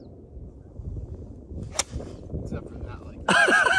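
A golf club striking a ball off the grass: one sharp click about two seconds in. Near the end a person lets out a loud, wavering vocal cry, the loudest sound here.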